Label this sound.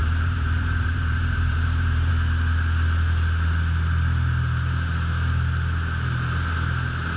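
airplane engine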